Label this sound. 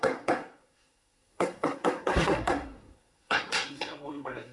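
hammer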